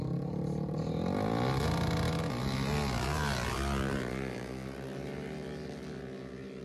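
Two sport ATV engines revving at the start line, then accelerating hard off the launch, the pitch climbing and swinging as they pass close by at full throttle. The engine sound then settles lower and fades as the quads pull away down the drag strip.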